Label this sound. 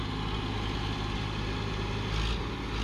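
tractor engine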